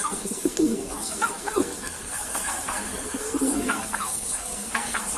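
Several domestic pigeons cooing, with many short calls overlapping, mixed with higher, quick falling chirps.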